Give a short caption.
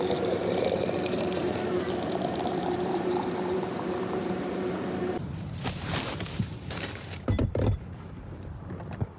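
Hot coffee pouring from a dispenser spout into a stainless steel vacuum bottle.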